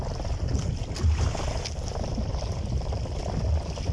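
Wind buffeting the microphone in a low, uneven rumble, aboard a small fishing boat at sea.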